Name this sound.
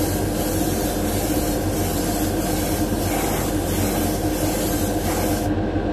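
airbrush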